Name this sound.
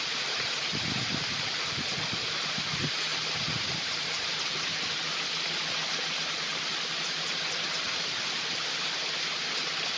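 running water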